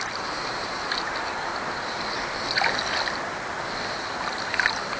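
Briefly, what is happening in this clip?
Gentle water sounds at the side of a small boat, with small splashes where a just-released catfish swims off, over a steady high-pitched hiss that comes and goes.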